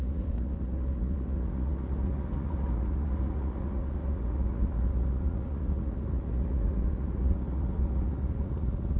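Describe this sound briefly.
Steady low rumble with a constant mid-pitched hum, heard inside a parked car's cabin.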